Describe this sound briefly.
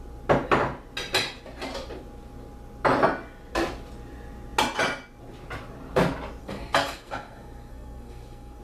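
Dishes and cutlery being handled at a kitchen counter.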